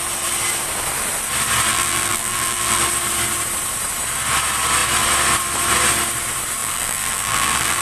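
Sawmill band saw running and cutting into a log of keranji, a very hard wood, with a steady high hiss and whine that gets louder and softer every couple of seconds.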